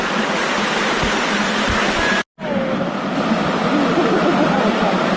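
Steady rush of water from a waterfall cascading over stepped rock ledges. It cuts out abruptly for a split second a little before halfway, then resumes, with faint voices in the background.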